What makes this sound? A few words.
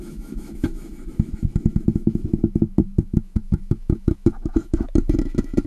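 microphone foam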